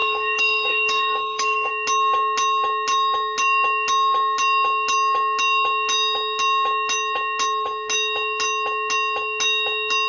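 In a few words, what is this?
alarm bell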